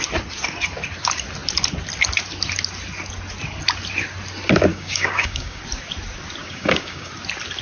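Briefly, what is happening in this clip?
Water pouring and splashing in several short bursts.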